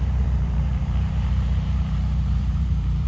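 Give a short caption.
DJI Agras T10 agricultural spray drone's four rotors running in flight, a steady hum that grows fainter as the drone flies away over the field.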